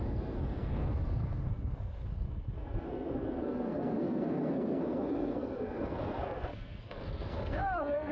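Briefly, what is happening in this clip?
Heavy wind buffeting a moving camera microphone, mixed with the scrape of a snowboard edge carving across firm, wind-packed snow.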